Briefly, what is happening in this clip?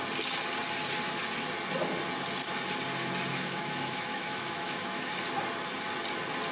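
Tap water running steadily into a steel pot of green coffee beans in a stainless steel sink while hands stir and rub the beans.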